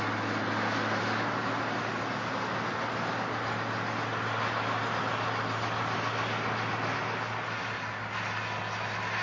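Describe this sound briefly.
Fendt 926 Favorit tractor's diesel engine pulling steadily under load, over the noise of a Strautmann spreader's upright beaters throwing old silage.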